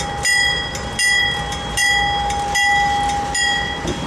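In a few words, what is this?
crossing bell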